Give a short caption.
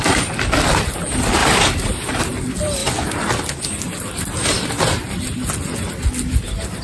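Guinea pigs munching fresh wheatgrass: faint crunching and rustling of grass blades, with scattered soft clicks.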